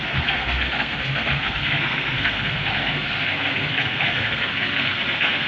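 A steady, even hiss with no speech and no distinct events.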